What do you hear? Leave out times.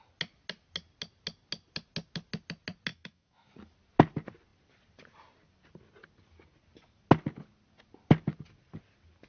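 Small hammer tapping a nail through a cardboard box panel to punch holes.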